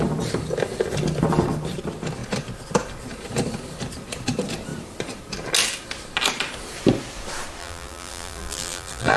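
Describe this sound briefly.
Small screwdriver turning screws out of a model locomotive's transport board, with scattered sharp clicks and knocks of screws and parts being handled.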